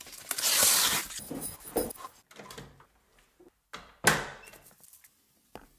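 Interior door swinging and shutting: two swishing sweeps, a knock about two seconds in, then a loud slam a little after four seconds that rings briefly, with a small click near the end.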